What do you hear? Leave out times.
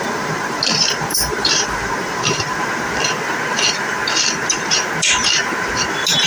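A person chewing raw cucumber slices: quiet, irregular crisp crunches and mouth clicks.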